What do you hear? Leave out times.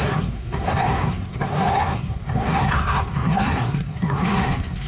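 Top-loading washing machine agitating a sudsy load.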